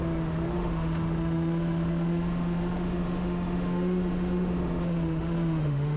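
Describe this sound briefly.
Rally car engine heard from inside the cockpit, held at high revs at a nearly steady pitch with small rises now and then.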